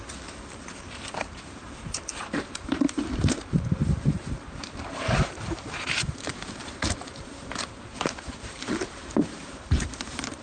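Footsteps on sawdust-covered ground with scattered, irregular knocks and clicks, two sharper knocks near the end.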